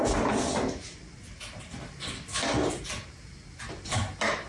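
A few soft knocks and thumps, spaced out, with quiet room noise between them.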